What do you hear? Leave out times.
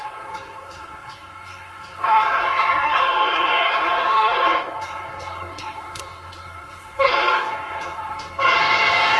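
Locomotive's multi-chime air horn sounding a series of long and short blasts in the long, long, short, long pattern used at grade crossings, repeated.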